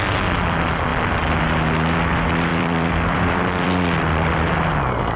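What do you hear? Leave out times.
Radio-controlled model airplane's motor and propeller droning steadily under heavy wind rush on the onboard microphone.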